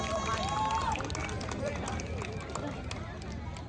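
Crowd of onlookers calling out and cheering, several voices overlapping, with scattered sharp clicks. The sound dies away steadily as it fades out.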